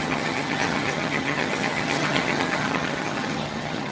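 Wax crayon scrubbing back and forth on a paper worksheet, a faint, continuous scratchy rubbing.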